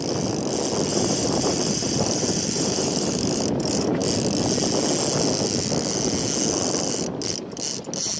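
Conventional saltwater fishing reel ratcheting rapidly and continuously, its clicker buzzing as line pays out from the spool under the angler's thumb.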